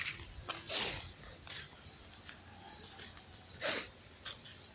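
Steady, high-pitched insect trilling, crickets or cicadas droning on two close high tones without a break. Two sharp clicks stand out, about a second in and near four seconds.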